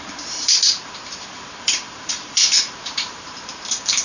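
Short, sharp clicks and rustles in about four quick groups, several of them close pairs, from a barbecue sauce bottle being handled at the table.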